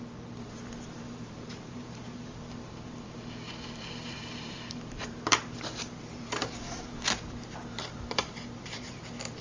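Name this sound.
razor blade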